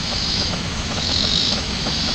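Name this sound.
insects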